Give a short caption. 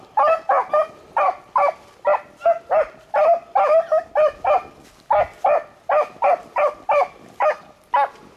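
A pack of beagles baying as they run a rabbit's track.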